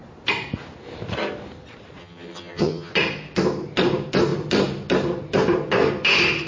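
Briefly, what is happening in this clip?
Hammer blows on a sheet-metal patch piece held against a steel anvil, bending a curve into it. A couple of single blows come first.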